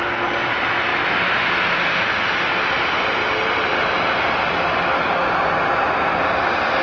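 Bombardier Global 6000's two rear-mounted Rolls-Royce BR710 turbofans running at low taxi power as the jet rolls by, a steady rushing whine with a faint steady hum underneath.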